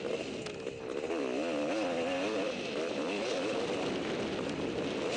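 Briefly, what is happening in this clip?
Enduro dirt bike engine revving up and down continuously under hard riding, its pitch constantly rising and falling. Frequent knocks and clatter come from the bike hitting rough ground.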